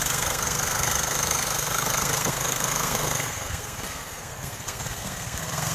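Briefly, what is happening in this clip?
Motorcycle tricycle engine running at a steady cruise, a constant low drone, with wind and road noise.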